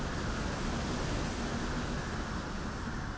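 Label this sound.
ambient noise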